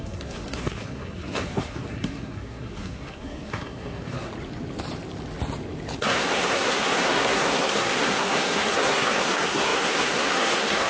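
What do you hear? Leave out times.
Small forest stream running softly, with a few light knocks.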